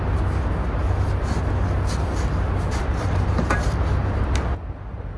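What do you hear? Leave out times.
Shovel digging in packed snow around a stuck SUV's tire.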